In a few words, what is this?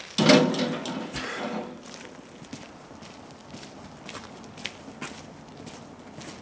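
gate and door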